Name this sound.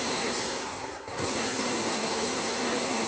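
blender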